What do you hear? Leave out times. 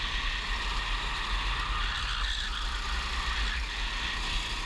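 Racing kart engine running at speed on a lap, its pitch rising and falling through the corners, over a heavy, steady low rumble on the onboard microphone.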